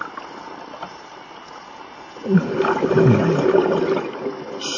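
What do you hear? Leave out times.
Scuba regulator breathing underwater.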